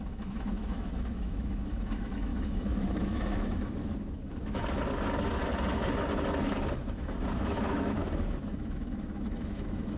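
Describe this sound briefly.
Soft-touch automatic car wash working over a car, heard from inside the cabin: a steady low machine hum under the rush of water and suds on the body.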